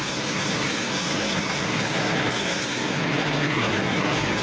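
Production-line machinery running steadily: a pan mixer and belt conveyors driven by electric motors, with a constant low hum under an even mechanical noise.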